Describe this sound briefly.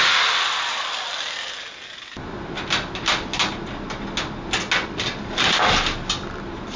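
Corded electric drill starting with a sharp bite and running steadily against the TV's sheet-metal back panel.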